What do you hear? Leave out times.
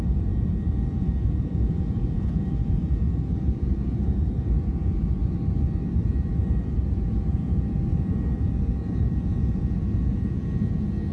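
Boeing 737-800's CFM56 turbofan engines at takeoff thrust during the takeoff roll, heard inside the cabin. The sound is a loud, steady rumble with a few steady whining tones above it.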